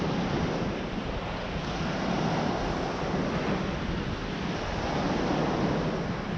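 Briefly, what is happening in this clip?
Small ocean waves breaking and washing up on a sandy beach.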